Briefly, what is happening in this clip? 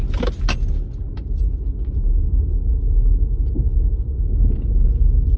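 Car cabin noise while driving slowly over a rough, potholed dirt road: a steady low rumble of engine and tyres.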